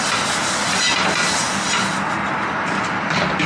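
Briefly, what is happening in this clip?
Frying pan and utensils knocking and clinking as butter and olive oil go into the pan.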